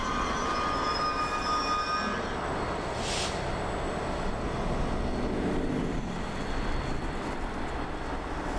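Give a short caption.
Loaded stone hopper wagons rolling past on the rails with a continuous heavy rumble.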